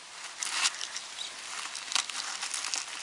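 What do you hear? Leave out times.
Fingers picking at and breaking open a cracked quail eggshell, giving a scatter of small crackles and crunches.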